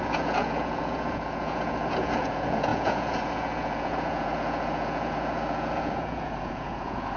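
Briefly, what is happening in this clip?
Tracked loader's diesel engine running.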